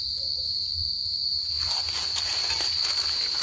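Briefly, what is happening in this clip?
Field cricket singing a steady, high, unbroken trill.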